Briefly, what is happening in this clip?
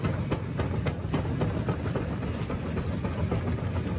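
Jaw rock crusher running under load: a steady heavy machine din, with many sharp cracks and knocks of stone breaking and grinding between the jaws.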